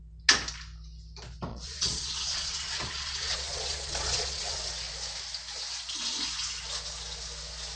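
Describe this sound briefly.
A few knocks and clatters of things being handled.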